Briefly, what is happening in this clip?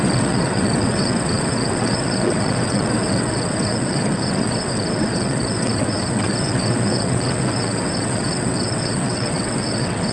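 Insects trilling steadily, a fast pulsing high trill with a higher, steady buzz above it, over a faint low rumble from an ore train moving away.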